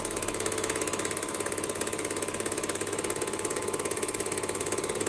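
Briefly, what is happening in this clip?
Home-movie film projector running: a steady mechanical whir with an even high hiss.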